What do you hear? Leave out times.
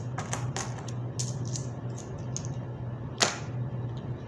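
Coins clicking and clinking in a quick, irregular run of small taps as they are handled and counted by hand.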